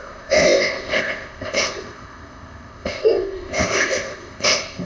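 A woman fake-crying: a drawn-out whimper falling in pitch, then a string of short sobbing gasps and sniffles.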